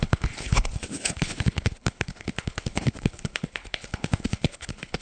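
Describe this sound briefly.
A piece of cardboard rubbed and scratched close to a microphone in long continuous strokes, with brief pauses between them.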